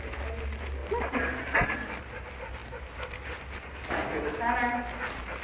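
A dog giving a short, high-pitched whine about four and a half seconds in, over low room hum and scattered knocks.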